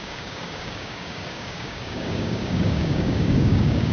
Leavenworth St, Manhattan, KS, USA - binaural front porch thunderstorm
Midnight thunderstorm in Manhattan, KS. Recording starts a little before the front hits with some rolling thunder in the distance and light rain, then louder thunder as the front hits. Thunder peaks just after the 40 minute mark and is followed by heavier rain that slowly fades out as the storm passes. Recorded in spatial audio with a Zoom H2n, edited and mixed to binaural in Reaper using Rode Soundfield.
Riley County, Kansas, United States, 24 June 2022